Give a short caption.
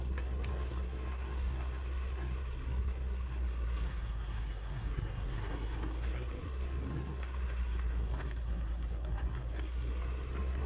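Motorcycle running steadily on the move, under a constant low rumble, with scattered short knocks from the ride over rough ground.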